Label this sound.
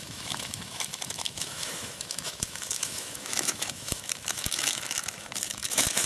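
plastic wrapper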